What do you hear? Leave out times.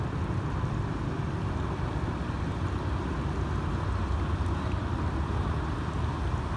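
Steady outdoor traffic noise from cars on wet roads.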